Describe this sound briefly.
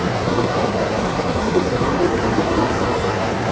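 Ocean waves breaking in a shorebreak, a continuous wash of surf that swells and eases, with wind buffeting the microphone.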